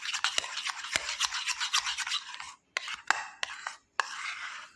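Steel spoon stirring and scraping a thick homemade face-pack paste around a small bowl: a steady wet rasping with many small clicks, breaking into shorter separate strokes in the second half.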